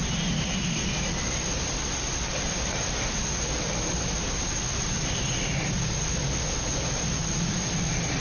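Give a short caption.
Steady, high-pitched buzz of singing insects, unbroken, with a low rumble underneath.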